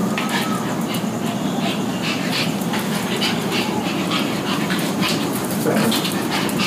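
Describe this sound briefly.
Dogs snuffling and panting quietly in a quick, irregular run of short sniffs.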